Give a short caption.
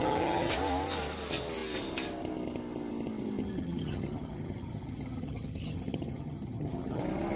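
Backpack petrol brush cutter's two-stroke engine revving hard as its blade cuts through weeds and brush, with harsh bursts where it bites into the growth.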